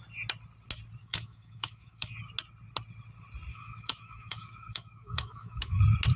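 A run of sharp wooden knocks as a small hard object is tapped against a wooden plank, about two and a half a second. The knocks break off for about a second midway.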